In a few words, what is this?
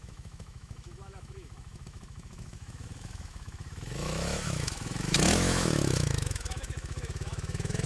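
motorcycle engine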